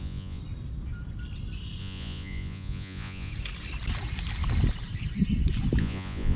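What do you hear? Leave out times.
Outdoor ambience over open water.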